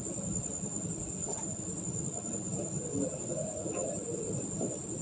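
A steady high-pitched trill, with a faint low murmur beneath and a couple of faint ticks, about one and a half and four seconds in.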